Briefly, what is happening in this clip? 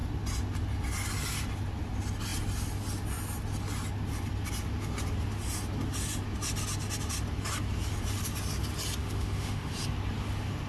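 Thin tissue paper rustling and crinkling in short, irregular crackles as it is handled and folded back by hand, over a steady low hum.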